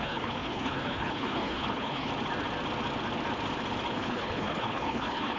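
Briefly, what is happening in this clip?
Fire trucks' engines running steadily, a continuous low drone.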